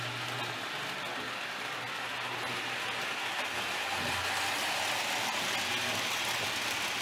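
Marx O-27 tinplate toy train rolling over three-rail track: a steady mechanical clatter of wheels and running gear that grows louder as the cars pass close by, about three and a half to five and a half seconds in.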